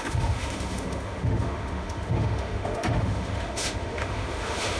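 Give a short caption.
Water poured and splashed from a small plastic jug over a plastic ride-on toy car, with scattered low knocks of plastic being handled.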